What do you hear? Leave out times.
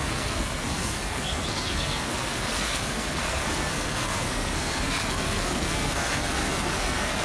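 Steady rushing noise of a muddy stream in flood, running fast over its bank.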